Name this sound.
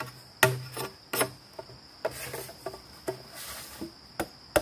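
tool strikes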